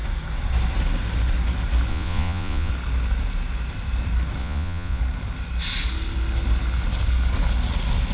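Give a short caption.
Hozaka 150 GNX motorcycle's single-cylinder engine running at road speed, heavy wind rumble on the microphone over it, in traffic.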